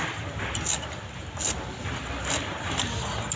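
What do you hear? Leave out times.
Fresh coriander being sliced on a boti, a fixed upright curved blade.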